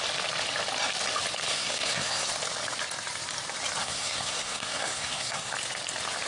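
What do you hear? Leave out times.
Sabudana vadas deep-frying in hot oil: a steady sizzle with fine crackles throughout.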